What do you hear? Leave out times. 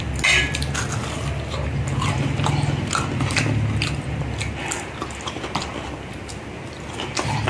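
Chewing and biting into a breadcrumb-coated egg devil (Bengali egg chop), faint and close, with small crunches and mouth clicks.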